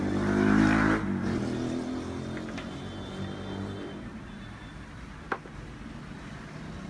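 Echo and reverb tail of a man's voice saying "lô" through the Soundcraft PMX-806D powered mixer's built-in reverb and echo effects. The repeats smear together and die away over several seconds, and there is a single sharp click about five and a half seconds in.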